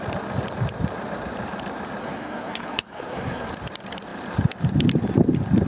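Hail shower: many sharp ticks of hailstones over a steady hiss. Gusts of wind buffet the microphone from about four and a half seconds in.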